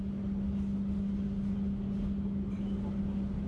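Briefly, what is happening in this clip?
Inside a moving passenger train coach: a steady low hum over a constant rumble, with a few faint clicks from the running gear.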